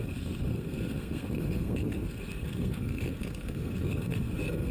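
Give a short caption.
Dog sled running over a packed snow trail: the runners' steady scraping rumble mixed with wind buffeting the chest-mounted camera's microphone.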